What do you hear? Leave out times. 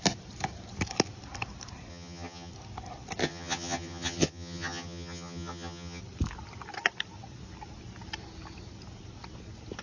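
American Pit Bull Terrier biting and chewing raw meat on the bone held in a hand.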